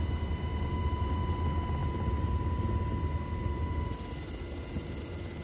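Steady drone of an aircraft in flight: a low rumble with a steady high whine over it. It drops somewhat in level about three and a half seconds in.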